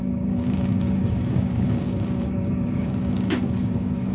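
Fishing boat's machinery droning steadily, with the noisy rustle of a nylon gill net being hauled over the deck. There is one sharp click about three and a half seconds in.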